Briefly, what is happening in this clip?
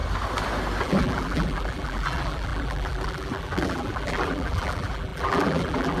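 Komatsu hydraulic excavator's diesel engine running steadily as it demolishes a stone building.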